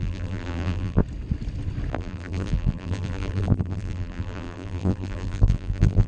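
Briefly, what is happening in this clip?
Mountain bike riding down a dirt singletrack: tyre noise on the trail with frequent sharp knocks and rattles from the bike over bumps, and wind rumbling on the microphone.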